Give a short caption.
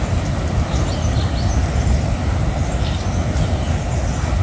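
Steady outdoor background noise: an even hiss over a low rumble, with a few faint clicks.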